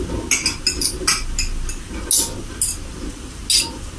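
Light, irregular clicks and taps, about eight over three seconds, from a small glass dish knocking against a ceramic mixing bowl as chopped ingredients are tipped into it.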